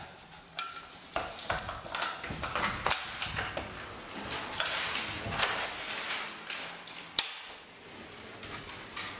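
Pocket door being worked and slid along its track, with a run of clicks and knocks from its Von Morris mortise privacy lock and flip-out edge pull. The sharpest is a single metallic click about three-quarters of the way in.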